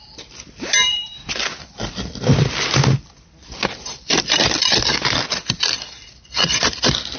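A knife digging and scraping in stony soil and dry leaf litter to lift out a termite mushroom, in irregular scrapes, clicks and rustles, with a sharp click about half a second in.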